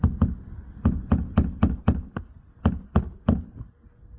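Claw hammer striking under a lifted asphalt shingle tab: about a dozen sharp blows in three quick runs, three, then six, then three, some with a brief metallic ring, stopping about three and a half seconds in.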